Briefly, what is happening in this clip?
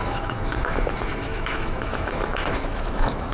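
Bondo wood filler and hardener being stirred in a small plastic cup with a stirring stick: soft, irregular scraping and clicking.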